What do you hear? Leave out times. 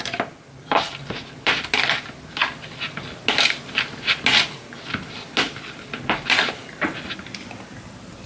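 Kitchen food-prep handling sounds.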